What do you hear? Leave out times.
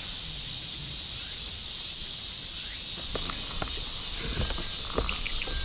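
Steady high-pitched drone of an insect chorus in summer woodland. A few light knocks come through.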